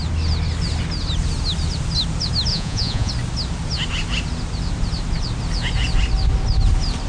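A bird calling in a rapid series of short, high, falling chirps, about three or four a second, thinning out after the first few seconds, over a steady low rumble.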